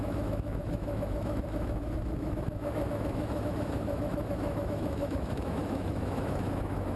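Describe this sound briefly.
Engine of an un-caged vintage speedway midget car running at racing speed, heard from on board with wind rushing over the microphone.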